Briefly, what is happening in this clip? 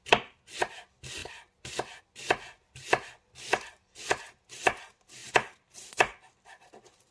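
Chef's knife slicing shallots on a wooden cutting board.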